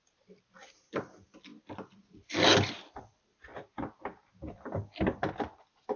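Seat and Velcro strap being fitted onto the side rail of a plastic folding kayak: a run of irregular knocks, taps and rubs, with one louder rasping noise about two and a half seconds in.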